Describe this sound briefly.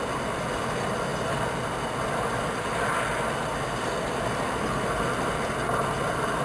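Steady rushing background noise, swelling gently now and then.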